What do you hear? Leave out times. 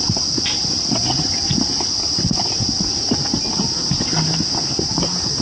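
Irregular clicks and knocks of footsteps and walking sticks striking the rocks of a stony forest trail, over a steady high insect chorus.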